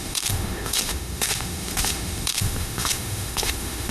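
A person's footsteps crunching at a steady walking pace, about two steps a second.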